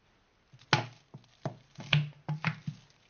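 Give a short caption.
Thin plastic soda bottle crinkling and crackling as it is squeezed, with thick slime squelching out into a glass bowl.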